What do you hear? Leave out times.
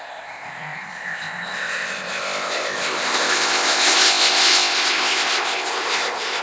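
Jet turbine of a large RC F-104 Starfighter model making a fast pass.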